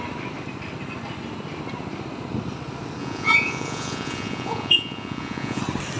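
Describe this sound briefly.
Motorcycle and scooter traffic on a street: steady engine and road noise.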